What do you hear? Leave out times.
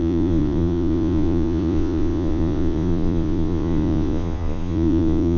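Mondial RX3i Evo's single-cylinder engine cruising at highway speed under heavy wind rush on the microphone.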